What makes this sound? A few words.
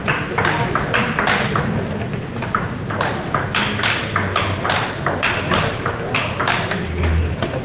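table tennis ball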